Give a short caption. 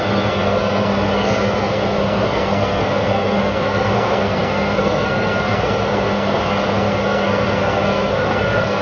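Steady machine hum and hiss.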